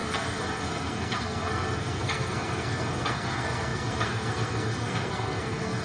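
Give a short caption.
Diesel locomotive horn over the steady rumble of a passing train.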